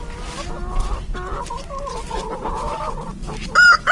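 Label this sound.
chicken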